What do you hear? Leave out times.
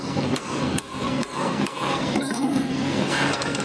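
Hammer blows on red-hot steel on an anvil while a raven-skull pendant is forged, many strikes in quick, irregular runs over a steady low hum.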